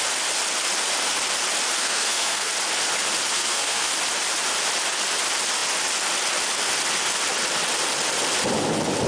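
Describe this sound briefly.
Heavy thunderstorm: steady rain hiss.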